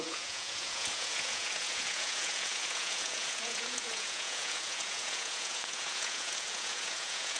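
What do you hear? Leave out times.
Pieces of chicken breast frying in a pan, a steady sizzle while they brown.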